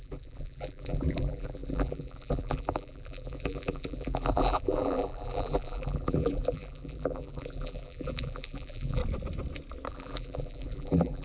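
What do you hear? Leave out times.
Underwater water noise picked up by a diver's camera: a steady low rumble of water moving past the housing, with scattered knocks, clicks and gurgling bubbles.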